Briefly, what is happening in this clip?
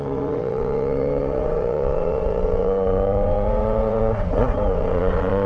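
Yamaha Tracer 900 GT's three-cylinder engine heard from the saddle, accelerating hard through the gears.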